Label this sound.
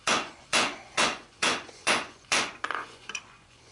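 hammer on anvil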